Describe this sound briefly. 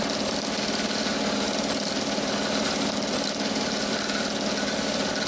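Super 8 film projector running: a steady motor hum with a constant hiss above it.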